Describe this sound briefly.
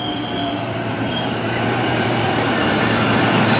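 Three-car SEPTA Silverliner V electric commuter train pulling into a station, growing steadily louder as it comes close and passes, with several high squealing tones as it slows.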